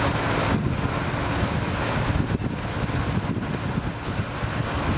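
Farm tractor's diesel engine running steadily under load as it pulls a levelling implement through a flooded rice paddy, with wind rushing over the microphone.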